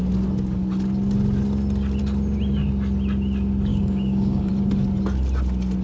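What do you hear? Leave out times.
Utility vehicle engine running steadily, a low even hum heard from inside the cab, with a few light clicks.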